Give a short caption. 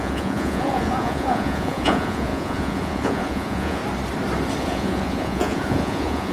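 A crane's diesel engine running steadily with a low, even throb, under faint background voices.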